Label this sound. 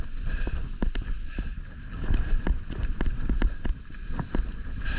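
skis on snow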